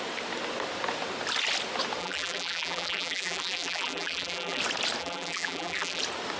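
Small splashes of water at the surface, a rapid irregular run of them starting about a second in and stopping near the end.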